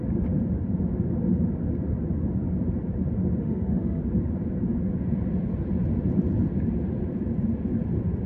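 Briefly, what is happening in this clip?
Steady low rumble of road and engine noise heard inside a moving car's cabin, with a few faint clicks.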